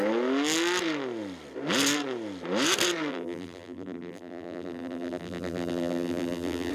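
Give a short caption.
Ferrari 599 GTB Fiorano's 6.0-litre V12 revved from idle in repeated quick blips. Each one rises and falls sharply, often two or three close together, with short stretches of steady idle between.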